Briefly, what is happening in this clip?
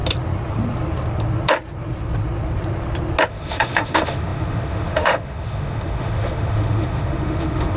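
Knife knocking and clicking on a cutting board as raw chicken is trimmed of fat, about a dozen sharp knocks at irregular intervals over a steady low hum.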